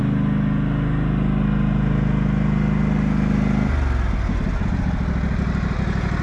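Riding lawn mower's small engine running steadily, then dropping to a lower, pulsing idle about three and a half seconds in.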